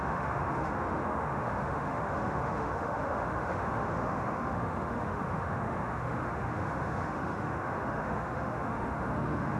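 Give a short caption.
Steady outdoor background rumble and hiss, even throughout with no distinct events, of the kind distant road traffic and wind make.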